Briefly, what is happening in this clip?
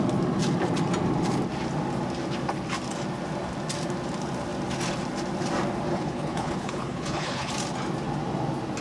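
Aluminium foil crinkling.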